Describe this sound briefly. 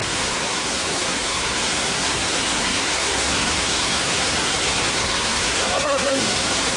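Steady rush of Fourteen Falls, a wide waterfall of many streams on the Athi River.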